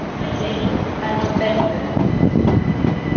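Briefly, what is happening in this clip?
First Capital Connect Class 319 electric train running past on the near track.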